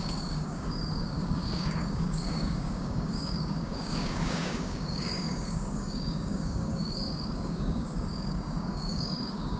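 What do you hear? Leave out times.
Woodland ambience: short high chirps repeat steadily throughout, over a low rumble, with a few brief rustles.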